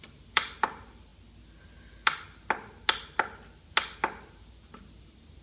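Menu keys on a FlySky FS-T6 radio transmitter being pressed, about eight short sharp clicks, mostly in quick pairs.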